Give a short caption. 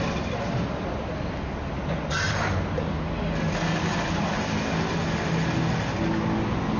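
TD 100 powder and granule dispensing machine running, its feeder giving a steady hum with a hiss.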